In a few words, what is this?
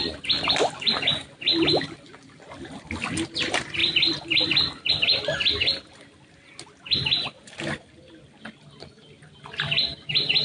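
bird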